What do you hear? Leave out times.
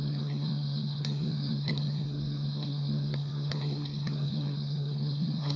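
Small Phillips screwdriver clicking in the screws of a plastic butane torch lighter.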